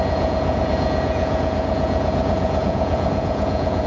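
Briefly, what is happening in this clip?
British Rail Class 158 diesel multiple unit's underfloor diesel engines running steadily at idle: a constant drone with a steady whine on top.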